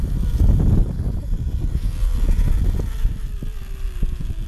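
Zipline trolley running along the steel cable: a steady rumble with many rattling clicks, and a faint whine that falls slowly in pitch over the second half.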